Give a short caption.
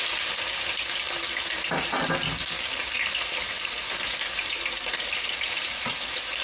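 Sliced onion sizzling as it fries in hot oil in a pan, the sizzle fading gradually, with a few sharp clicks.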